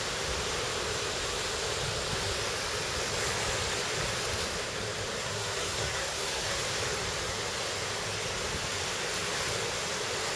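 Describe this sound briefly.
Sea surf washing onto the beach, a steady rushing noise.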